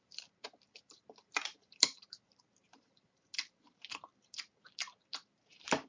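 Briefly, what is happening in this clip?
A person chewing crunchy food with the mouth open close to the microphone.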